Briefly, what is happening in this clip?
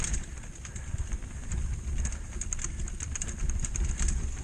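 Mountain bike descending fast over rocky singletrack: tyres drumming over stones and the bike rattling with many sharp clicks, over a steady rumble of wind on the helmet microphone.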